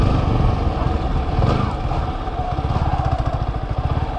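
Yamaha R15 V3's single-cylinder engine running at low revs with a steady rhythmic putter, easing off a little in the first second.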